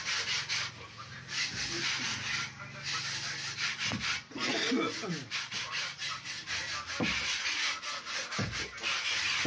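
Scratchy rubbing and rustling noise close to the microphone, with a few dull thumps scattered through and a brief low falling sound about four and a half seconds in.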